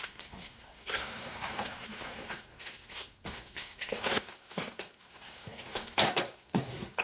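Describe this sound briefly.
Plastic parts bags crinkling and rustling as they are picked through in a cardboard box, with a few sharp knocks.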